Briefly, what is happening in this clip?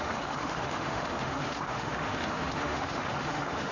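Pot of green beans, potatoes and ham hock boiling in its broth: a steady bubbling with many small pops.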